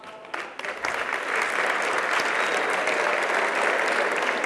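Audience applauding: a few scattered claps that swell into steady applause about a second in.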